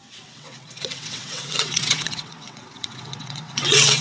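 Beer foam fizzing and crackling softly in a glass mug just after pouring, with scattered small ticks and a sharper knock near the end.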